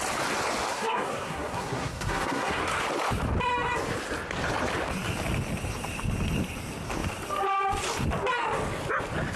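Mountain bike splashing through shallow water onto a paddle board and rolling over rough grass, a continuous rough noise, with a few short shouted exclamations near the start and about three and a half and seven and a half seconds in.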